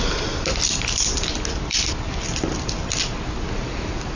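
Dry, papery garlic skins crackling as cloves are peeled by hand, in a handful of short, sharp crinkles over the first three seconds.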